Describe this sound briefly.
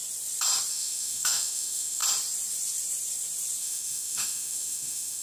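Food sizzling steadily in a frying pan.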